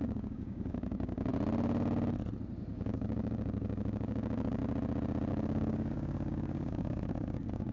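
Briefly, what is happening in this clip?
Triumph Scrambler 1200 XC's 1200 cc parallel-twin engine running while the bike rides at low speed, the throttle opening and closing.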